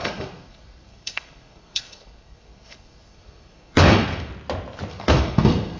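A 24-pound half concrete block dropped from about 8 feet slams onto the plastic lid of a Milwaukee Packout rolling toolbox about three and a half seconds in. Several smaller knocks follow as the block falls away and the box is knocked back onto its wheels.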